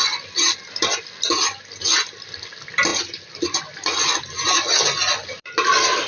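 Metal ladle stirring and scraping a spice masala frying in oil in an aluminium pot, in irregular strokes about every half second to a second over the frying.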